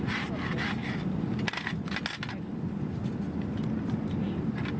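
Steel cutlery clinking and a wrapper rustling as a fork, knife and spoon are taken out of their pack on a tray table, with a few sharp clicks near the end. Underneath runs the steady low drone of an Airbus A380 cabin in flight.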